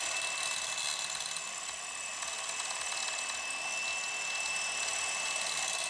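Electric hand mixer switched on and running steadily, its beaters whirring through a runny egg-and-sugar cake batter with a steady high-pitched whine.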